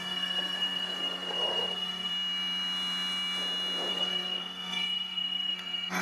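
Steady drone of a Piper Seneca twin in cruise flight, heard in the cockpit, running on the left engine with the right engine feathered for a simulated engine failure. A steady high-pitched tone sounds over it and stops about six seconds in, where the noise swells.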